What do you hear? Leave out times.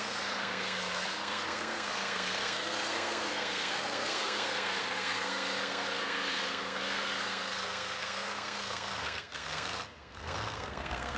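Pulling tractor's diesel engine running flat out under full load as it drags the brake sled down the track, one steady high engine note.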